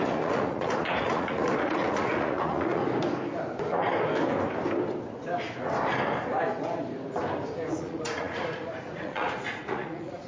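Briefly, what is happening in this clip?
Many voices chattering in a bar, with frequent sharp clacks and knocks of pool balls. Some come from balls being taken from a coin-operated pool table's ball return and set into the rack.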